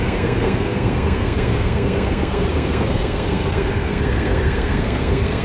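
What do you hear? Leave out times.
2022 Hyundai S Series escalator running: a steady low rumble with a faint even hum from the moving steps and drive.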